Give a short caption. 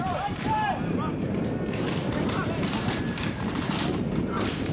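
Rugby players shouting on the field as a ruck forms.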